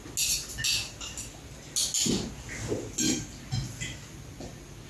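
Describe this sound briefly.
Metal forks and spoons clinking and scraping against ceramic plates as people eat: a scattered series of sharp clinks.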